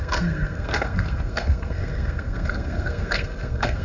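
A Weimaraner–Labrador mix dog licking and chewing raw meat in a stainless steel bowl, with a series of short, irregular clicks and smacks.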